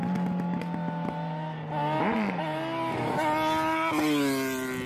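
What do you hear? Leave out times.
Suzuki Hayabusa's inline-four engine held in a slow wheelie, its pitch climbing and falling again and again as the throttle is worked.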